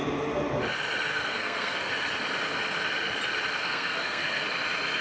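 Radio-controlled model truck running: a steady mechanical whir with several high tones held over a hiss. The sound changes abruptly about a second in from a lower, heavier run.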